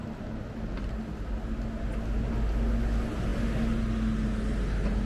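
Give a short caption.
City street traffic heard from a moving bicycle, with heavy wind rumble on the microphone. A steady droning hum runs underneath.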